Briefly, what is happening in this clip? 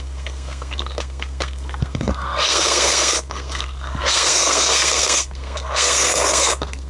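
A person slurping instant jjajang cup noodles, in about eight loud sucking bursts at irregular intervals, with chewing between them.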